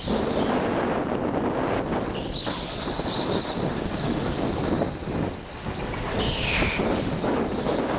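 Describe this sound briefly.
Go-kart racing flat out, heard from on board the kart: a continuous loud run of drive noise and rushing air on the microphone.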